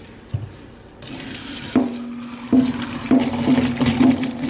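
Water from the pasta pot pouring into the kitchen sink as boiled pasta is drained, starting about a second in. Several sharp metallic knocks ring on over it as the pot is handled.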